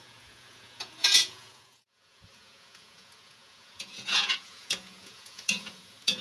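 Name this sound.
wok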